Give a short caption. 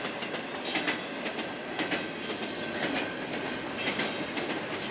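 Double-stack intermodal freight train's well cars rolling past at steady speed: a continuous wheel-on-rail rumble with irregular clacks of wheels over rail joints, and now and then a brief high wheel squeal.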